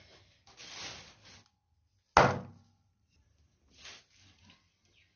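A heavy curved knife chopping raw meat on a wooden block: one sharp chop about two seconds in is the loudest sound, with softer, longer noisy sounds about half a second in and again about three and a half seconds in.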